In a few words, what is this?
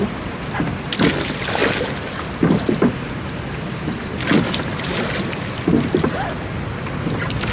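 water splashing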